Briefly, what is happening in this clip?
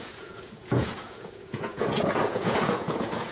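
Plastic bubble wrap and a cardboard box being handled as a barcode scanner is unpacked: irregular crinkling and rustling, with scattered sharp knocks and clicks.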